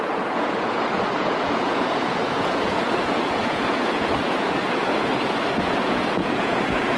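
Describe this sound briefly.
Small snowmelt creek running between snowbanks: a steady rush of flowing water.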